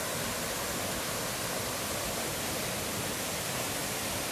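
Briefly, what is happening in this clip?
Mountain stream rushing over boulders in small white-water cascades: a steady, even rush of water.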